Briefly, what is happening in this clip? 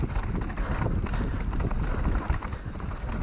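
Mountain bike running fast down a dirt singletrack, its tyres rolling over the dirt and the bike rattling with many short clicks and knocks over the bumps, under steady wind rumble on the action camera's microphone.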